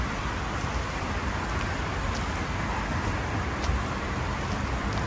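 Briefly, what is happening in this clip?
Outdoor city ambience: a steady low rumble with a lighter hiss over it and a few faint ticks.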